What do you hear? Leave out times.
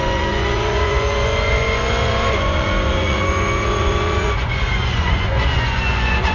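Porsche 911 GT3 R's naturally aspirated flat-six race engine heard onboard, accelerating hard up through the gears.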